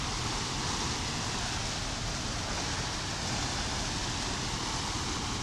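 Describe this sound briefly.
Steady rushing and churning of water stirred up by a vessel's propeller wash as the boat holds against the pier, over a steady low rumble from the vessel running.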